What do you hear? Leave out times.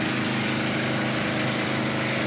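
Outrigger boat's engine running steadily under way: a constant hum of many even tones over a hiss.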